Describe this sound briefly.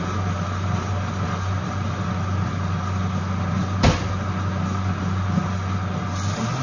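High-powered automatic blender running its smoothie program on a green smoothie with whole kiwi.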